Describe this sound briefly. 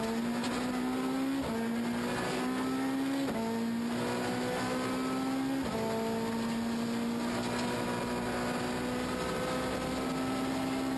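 Ford Fiesta S2000 rally car's 2.0-litre four-cylinder engine heard from inside the cabin, accelerating hard with quick upshifts.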